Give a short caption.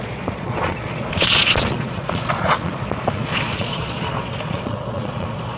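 Insects trilling in one steady high-pitched drone, with scattered sharp clicks and knocks on top.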